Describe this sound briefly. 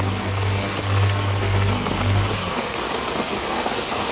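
Steady rain falling and pattering on a garden's pots, leaves and paved floor, an even hiss throughout.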